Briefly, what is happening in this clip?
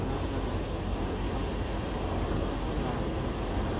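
A car driving along a road, heard from inside the cabin: steady engine and tyre noise with no sharp events.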